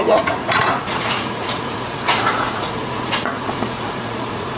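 Dishes and utensils being handled: a few sharp clinks and knocks, the loudest about three and a half seconds in, over a steady low hum.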